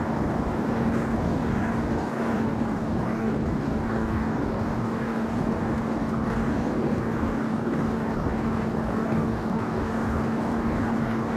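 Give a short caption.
Electric motor and pusher propeller of an RC flying-wing plane running at steady cruise throttle, a constant drone heard close up from on board with heavy wind rush over the microphone.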